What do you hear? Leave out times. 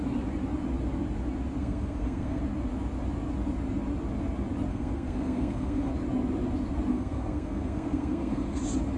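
Bus engine and road noise heard from inside the driver's cab while cruising on a highway, a steady low drone.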